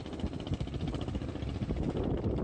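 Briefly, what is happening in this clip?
Wind gusting on the microphone over a boat engine running steadily, with water rushing past the hull.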